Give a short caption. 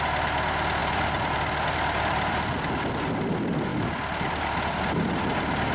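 A 1965 Massey Ferguson 165 tractor engine running.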